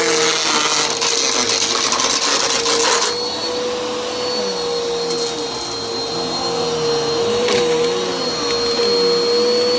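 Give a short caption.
A Bissell upright vacuum with a TurboBoost brush runs on carpet: a steady motor hum with lower tones that waver in pitch.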